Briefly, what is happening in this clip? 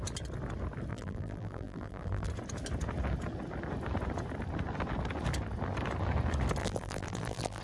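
Wind buffeting the microphone while riding a Nakto Camel electric bike along a paved road, with road noise and frequent rattling clicks from the bike.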